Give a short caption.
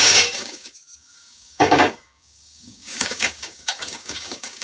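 Metal frame rails and parts of a SainSmart Jinsoku LC-60A laser engraver being handled in their foam packing: scattered clunks, clinks and rubbing.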